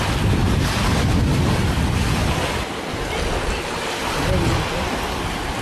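Wind buffeting the microphone in gusts, over small waves washing onto a sandy shore. The gusts ease off about three seconds in.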